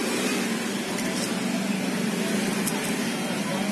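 Steady background hum with hiss, and a few faint light clicks about a second in and again near three seconds.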